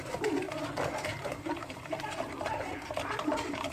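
Wooden spoon stirring and scraping against a stainless steel wok, with repeated small clicks and scrapes. Short pitched calls sound in the background throughout.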